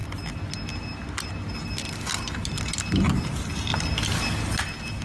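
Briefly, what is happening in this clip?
Plastic housing and small internal parts of an infusion pump handled and fitted together by hand: scattered sharp clicks and taps.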